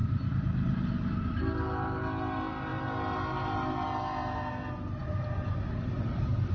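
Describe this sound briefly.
Freight train's diesel locomotive horn.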